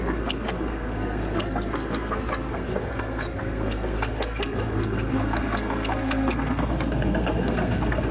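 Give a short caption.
Bulldozer's diesel engine running steadily under work, with a constant rattle of small clanks and clicks.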